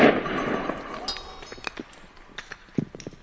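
A loud firework-type bang that dies away over about half a second, followed by scattered small pops and clicks for the next few seconds.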